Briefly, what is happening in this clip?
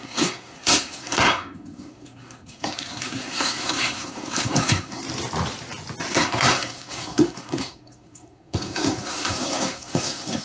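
A cardboard box being cut open with scissors: scratchy cutting and scraping of tape and cardboard, the flaps rustling, with a few sharp knocks.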